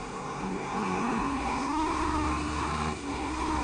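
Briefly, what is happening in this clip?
Kawasaki Ninja 300's parallel-twin engine accelerating away from a stop, its revs rising.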